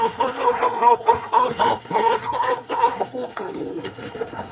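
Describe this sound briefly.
Flock of desi hens clucking and calling, many short overlapping calls throughout, with scattered light clicks.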